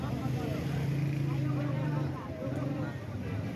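Busy street-market background: several people talking over the steady low drone of a vehicle engine. The drone is loudest a second or two in, then fades.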